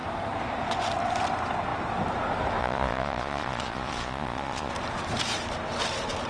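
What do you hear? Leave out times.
Plastic bags and packing foam crinkling and rustling as battery packs are unwrapped and lifted out, with scattered sharp crackles, over a steady low hum.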